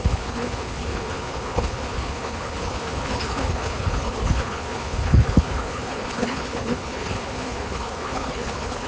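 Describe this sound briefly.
Honeybees buzzing at a hive entrance as they fly in and out, over a low rumble.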